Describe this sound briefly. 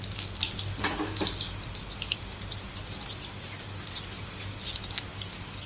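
Chicken cheese balls deep-frying in hot oil in a kadai: the oil sizzles faintly with scattered small crackles and pops.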